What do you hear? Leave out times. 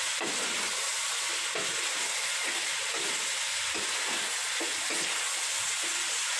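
Pork cubes sizzling in a wok as their fat renders out, with a spatula stirring and scraping them. A steady sizzle with frequent short clicks and scrapes.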